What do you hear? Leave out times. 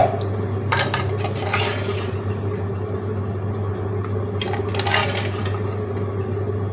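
Irregular clinks and knocks of steel pots and utensils while whole spices go into a steel pot of water, a couple of dozen sharp strikes spread unevenly, over a steady low hum.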